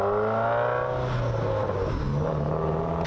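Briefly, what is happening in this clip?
Cars, led by a Subaru Impreza WRX, driving past one after another, their engines revving up and dropping in pitch through gear changes.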